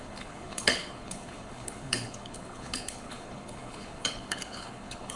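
Metal spoons and forks clinking and scraping on ceramic plates during a meal, in scattered short clicks, the sharpest about a second in.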